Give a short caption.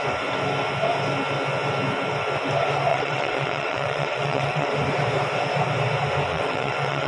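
Milling machine running steadily, its spindle turning a cutter that bores into a steel ball-peen hammer head clamped in the vise.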